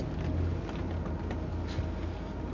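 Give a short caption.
Road and engine noise inside a moving car's cabin: a steady low rumble with a wash of wind and tyre noise.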